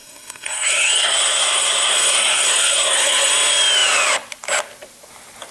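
Cordless drill/driver driving a small steel screw through a brass piano hinge into plywood. The motor starts about half a second in, runs steadily for a little over three seconds, and its pitch sags just before it stops. A few light clicks follow.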